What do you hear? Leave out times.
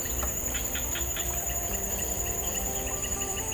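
Crickets trilling in a steady, high-pitched shrill chorus.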